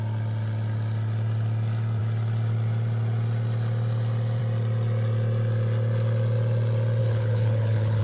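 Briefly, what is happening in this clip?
Case IH 1455 tractor's diesel engine under full load pulling a sled: a steady heavy drone that builds slightly in loudness.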